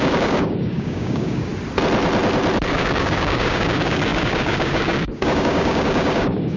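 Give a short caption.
Water-cooled Browning M1917 machine gun firing long streams of rapid automatic fire.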